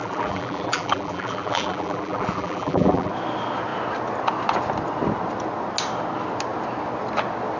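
Distributor cap being fitted back onto an air-cooled VW engine's distributor by hand: scattered sharp clicks of the cap and its spring clips, with a duller knock about two and a half seconds in.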